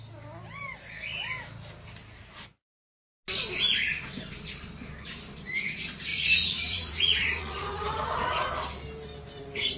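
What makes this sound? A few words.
kitten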